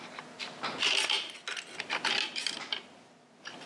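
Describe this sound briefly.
Steel and friction clutch plates from a Harley Sportster's clutch clinking and clicking against each other and the clutch hub as they are pried off and handled.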